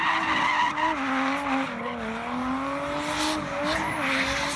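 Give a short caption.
Nissan Silvia (S14) drift car's engine held at high revs, its pitch wavering up and down with the throttle, over the hiss and squeal of spinning rear tyres as it drifts in tight circles. A faint high whistle rides along with it.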